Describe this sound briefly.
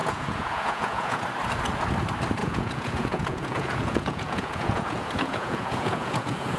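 A 7¼-inch gauge miniature steam train on the move, heard from aboard a passenger carriage: a steady, loud rumble of the carriages running along the rails.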